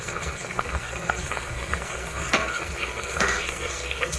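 Fish with ginger and onion simmering in a stainless steel pot: faint bubbling and crackle, with a few light clicks past the middle.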